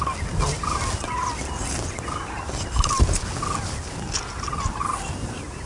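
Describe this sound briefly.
Farm fowl calling over and over in short, gobble-like notes, with a few sharp snaps or clicks.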